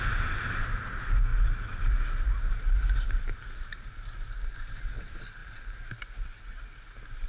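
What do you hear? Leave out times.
Skis sliding and scraping over packed snow with a steady hiss, and wind buffeting the action camera's microphone with a low rumble.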